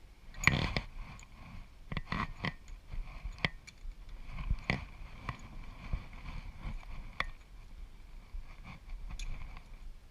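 Scattered metallic clicks, clinks and knocks of a spanner and hands on a metal lathe's compound slide and quick-change tool post as the slide is loosened and swung round to 45 degrees. A faint steady high tone runs underneath.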